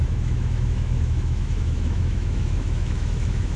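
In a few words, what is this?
motor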